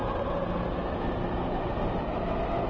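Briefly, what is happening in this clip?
A Taipei Metro Bannan line train running past behind closed platform screen doors: a steady loud rumble of wheels on rail, with the motor whine slowly rising in pitch as the train picks up speed pulling out of the station.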